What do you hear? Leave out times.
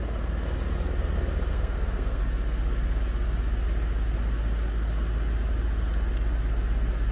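1.5-ton Lennox heat pump outdoor unit running steadily, its compressor and condenser fan giving a constant low hum with a fan airflow rush.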